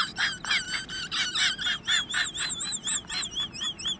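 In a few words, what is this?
bird chirping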